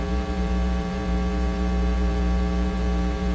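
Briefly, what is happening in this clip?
Steady electrical mains hum in the audio feed: a constant low buzz with a stack of higher tones above it, unchanging throughout.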